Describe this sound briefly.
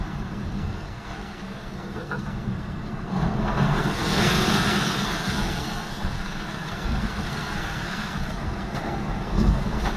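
Seawater rushing and spraying over the deck of a Volvo Ocean 65 racing yacht sailing fast in gale-force wind, in repeated surges, with wind buffeting the microphone. A few sharp low thumps come through.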